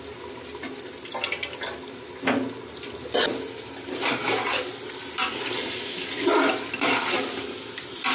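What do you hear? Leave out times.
Chicken pieces frying in masala in an aluminium pressure cooker pan, a steady low sizzle.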